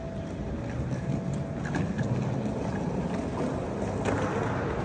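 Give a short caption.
Steady low background rumble of a large, nearly empty airport terminal's interior.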